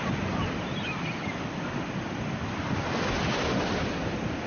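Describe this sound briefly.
Ocean surf breaking on the beach, a steady loud wash of noise, with wind rumbling on the microphone.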